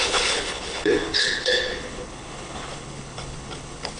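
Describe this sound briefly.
Wooden shoe pegs being driven into a leather boot insole.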